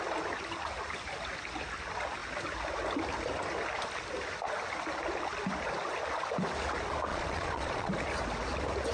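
Shallow rocky creek babbling and trickling over stones, with a few short clicks and small splashes scattered through it.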